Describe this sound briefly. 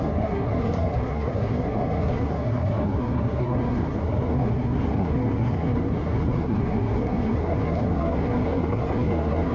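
Volvo B7TL double-decker bus accelerating, heard from the upper deck: a steady low diesel drone, with a whine that climbs slowly in pitch as speed builds.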